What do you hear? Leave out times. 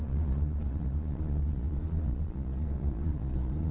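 Airbus A380 cabin noise during the takeoff roll: the Rolls-Royce Trent 900 engines running at takeoff thrust with the rumble of the wheels on the runway, a steady loud low roar heard from inside the cabin over the wing.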